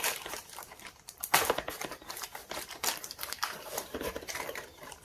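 Clear plastic film and hot glue crinkling and crackling as they are peeled and tugged off the rim of a cured resin bowl, in faint irregular crackles with a louder burst about one and a half seconds in.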